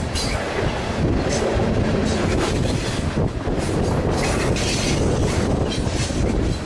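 Loaded coal cars of a BNSF freight train rolling past, steel wheels rumbling and clicking on the rails in a steady, continuous run, with strong wind buffeting the microphone.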